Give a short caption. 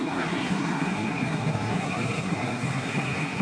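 Dense crowd noise of many people talking and calling out.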